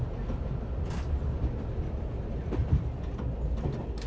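Class 121 single-car diesel railcar running at speed, heard from its driving cab: a steady low rumble of the underfloor diesel engines and wheels on the track, with a few sharp clacks as the wheels cross rail joints.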